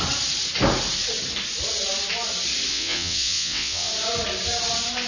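Drywall pole sander scraping back and forth over joint compound on a drywall ceiling, a rasping stroke repeating about every 0.7 seconds. Faint voices in the background.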